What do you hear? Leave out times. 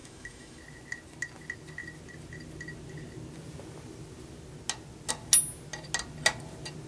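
Irregular small metallic clicks and clinks of a hand tool against the pushrod tubes and tappet block of a Harley-Davidson shovelhead engine.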